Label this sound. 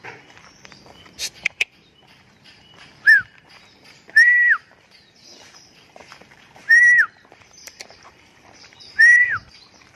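whistling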